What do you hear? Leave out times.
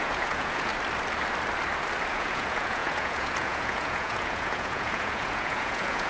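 Audience and orchestra applauding steadily in a concert hall, a sustained ovation that holds at one level throughout.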